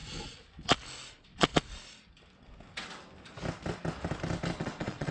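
Airsoft guns firing: a few sharp single shots with a quick double shot among them, then a fast string of quieter shots lasting about two seconds.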